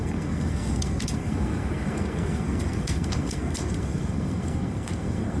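Wood fire burning: a low steady rumble with scattered sharp pops and crackles from the logs.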